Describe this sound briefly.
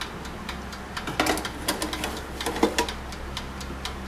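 Toaster oven's mechanical timer ticking steadily and rapidly over a low, steady hum.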